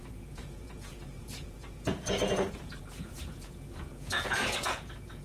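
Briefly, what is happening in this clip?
Kitchen clatter: dishes, pans and utensils being handled, with several separate bouts of clinks and rattles.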